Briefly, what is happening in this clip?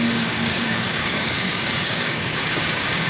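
RC4WD Timberwolf radio-controlled scale crawler driving over dirt and leaf litter: a steady hiss of tyres and ground noise, with scattered crackles and clicks and a faint, steady high whine.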